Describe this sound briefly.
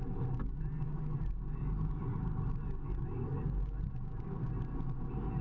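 Ford TW-25 tractor's six-cylinder diesel engine running steadily under load while pulling a five-furrow reversible plough, with faint scattered clicks over the engine.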